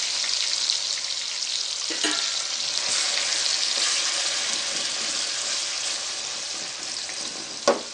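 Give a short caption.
Yogurt-marinated chicken sizzling in hot oil in a stainless steel pot while a steel spoon stirs it, with a few sharp clinks of the spoon against the pot.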